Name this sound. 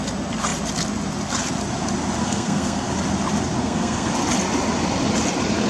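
engine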